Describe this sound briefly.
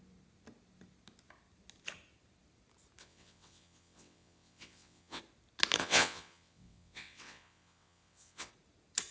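Gold foil wrapping crinkling and tearing as it is peeled off a ball of slime, in several sharp bursts with quiet gaps between.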